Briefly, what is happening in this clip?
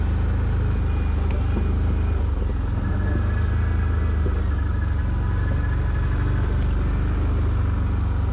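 ATV engine running steadily at low trail speed, a continuous low hum with a fainter steady whine above it.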